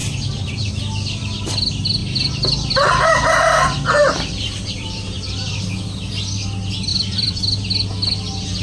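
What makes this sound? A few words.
rooster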